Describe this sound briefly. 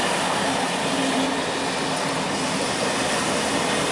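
Electric passenger train sounding a two-tone horn.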